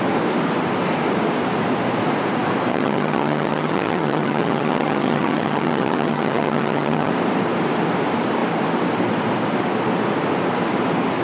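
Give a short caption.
Steady, even rushing noise of a covered railway platform's ambience, with no distinct events standing out.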